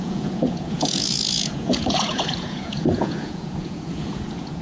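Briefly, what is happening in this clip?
Small water splashes and light knocks at a fishing kayak's side as a small hooked bass is brought alongside.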